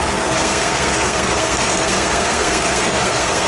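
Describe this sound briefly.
Bean sprouts and vegetables cooking in a stainless steel pot on the stove: a steady hiss of sizzling and steaming, with a faint steady hum under it.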